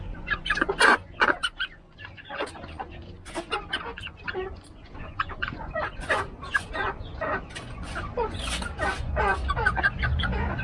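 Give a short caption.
A small mixed flock of chickens clucking and calling as they feed, with many short sharp clicks among the calls.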